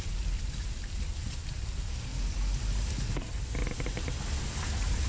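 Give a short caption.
Car driving slowly, heard from inside with a heavy low rumble of road and wind noise.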